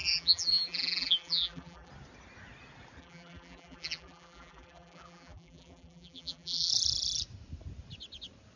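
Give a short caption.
Small birds chirping, in quick runs of short calls throughout.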